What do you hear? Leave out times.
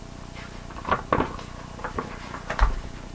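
A large hardback picture book being handled and its page turned: a string of short papery rustles and taps.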